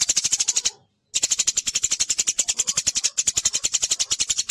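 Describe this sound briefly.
Eurasian tree sparrow chattering.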